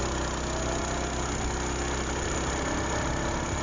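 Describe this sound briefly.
Small single-cylinder go-kart engine running hard through a torque converter drive. Its pitch climbs and falls as the kart speeds up to about 36 mph and slows again.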